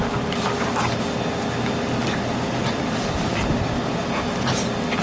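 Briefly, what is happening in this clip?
Two dogs play-fighting, with short, sharp mouthing, snapping and vocal sounds scattered throughout, over a steady background hum.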